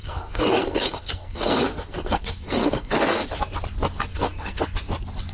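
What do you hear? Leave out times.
Close-miked eating of noodle soup.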